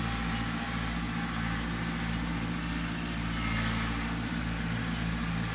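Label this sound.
tractor engine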